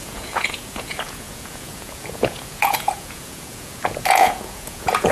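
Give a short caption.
Close-miked mouth sounds of someone eating: soft chewing with scattered wet clicks and lip smacks as a small spoon is licked.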